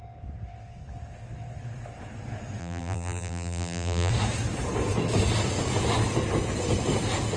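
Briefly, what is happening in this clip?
Japanese level-crossing warning bell ringing as a steady tone while an E257-series limited-express electric train approaches and passes over the crossing.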